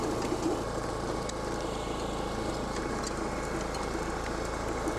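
Small walk-behind cultivator (tiller) engine running steadily under load as its furrowing attachment cuts a furrow through the soil.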